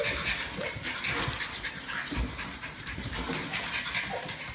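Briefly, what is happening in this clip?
Norwich terriers panting fast during rough play, with a few soft thumps as they bump and jump.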